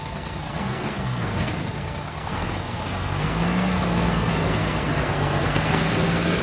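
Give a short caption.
Diesel engines idling with a faint steady high tone over them.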